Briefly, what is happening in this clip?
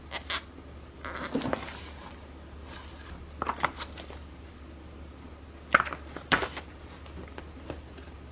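Grocery packages being handled one at a time: plastic bags crinkling and cardboard boxes and plastic tubs tapping and knocking against a counter in short, scattered bursts.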